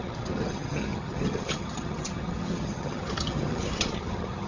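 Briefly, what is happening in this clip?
A person chewing a very chewy banana toffee, with sticky, wet mouth clicks and smacks scattered throughout.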